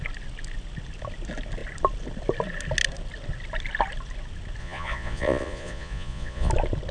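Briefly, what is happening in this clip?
Underwater camera sound: muffled water sloshing and low rumbling surges as the camera moves through shallow water, with a few faint clicks.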